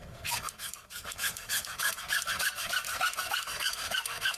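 Hacksaw cutting PVC pipe: quick back-and-forth rasping strokes with short squeaks, starting about half a second in.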